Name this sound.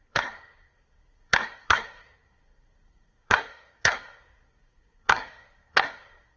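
pistol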